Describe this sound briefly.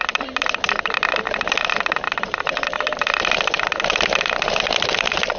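Continuous rattling and clattering from a cyclocross bike and its seat-mounted camera jolting over bumpy grass, with indistinct voices from the surrounding riders and spectators.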